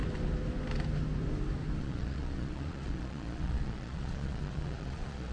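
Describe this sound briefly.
Steady road-traffic rumble.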